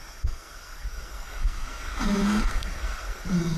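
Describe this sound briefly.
Sea waves sloshing around a camera held at the water's surface.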